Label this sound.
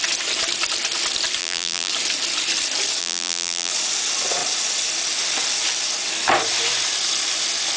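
water tap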